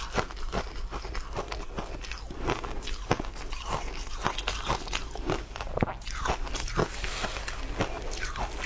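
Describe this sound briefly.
Frozen shaved ice being crunched and chewed close to the microphone: a dense, irregular run of crisp crackles and cracks.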